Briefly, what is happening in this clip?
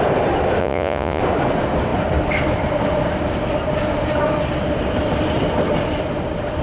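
Container freight train's wagons rolling past on the rails.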